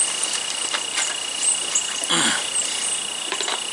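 A man drinking from a plastic water bottle over a steady high insect tone, with a short sound falling in pitch about two seconds in. Light plastic clicks from the bottle and cap follow near the end.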